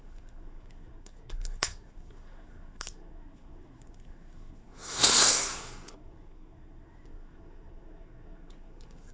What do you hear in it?
Using My Inhaler
A short session of me shaking my inhaler, then using it. Apologies if it's a little quiet.